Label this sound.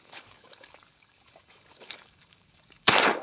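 shotgun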